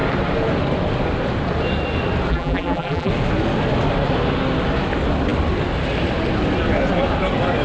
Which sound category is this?
Soundscapes > Urban